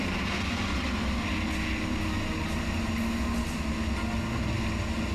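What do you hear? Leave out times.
Jet ski engine running at speed over open water, a steady high drone over a constant rush of noise.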